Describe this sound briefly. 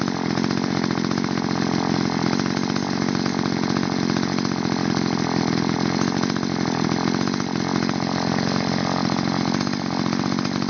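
Two-stroke chainsaw engine idling at about 2,600–2,800 rpm.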